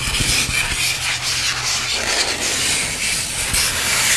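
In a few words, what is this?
hand rubbing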